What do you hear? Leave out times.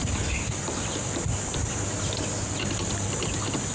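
Steady high-pitched drone of insects, with scattered small clicks and knocks as a hose and fitting are handled at the outlet of a plastic water tank.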